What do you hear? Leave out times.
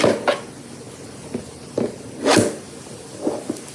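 Small plastic toy figures knocked and set down on a tabletop, giving a dozen or so short, sharp clicks and knocks at irregular intervals.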